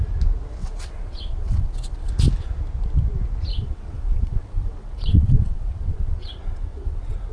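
Birds calling: a short high chirp repeating about every second and a half, with faint low cooing in the last couple of seconds. Under it runs a low rumble with two dull thumps, about two and a half and five and a half seconds in.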